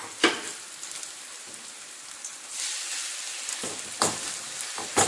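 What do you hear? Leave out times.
Beaten egg sizzling and frying as it is poured into a hot non-stick frying pan beside frying pancetta and spring onion, a steady hiss broken by several sharp knocks against the pan.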